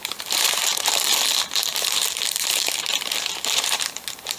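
Plastic snack bag of baked frosted rice snacks crinkling as it is handled and held up. It is loudest in the first couple of seconds, then softer.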